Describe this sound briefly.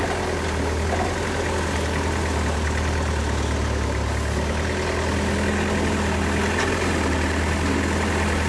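A 4x4 pickup's engine running at low revs as it creeps along a dirt trail, heard from inside the cab as a steady low drone.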